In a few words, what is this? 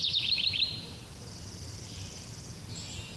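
animal call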